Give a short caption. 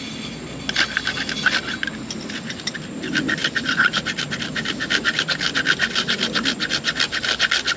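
A piece of fatwood being shaved on a small handheld grater-like fatwood shaver: rapid, rhythmic scraping strokes, pausing briefly a few times, as resinous pine shavings are made for tinder.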